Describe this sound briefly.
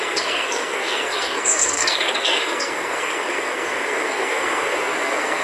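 Birds chirping.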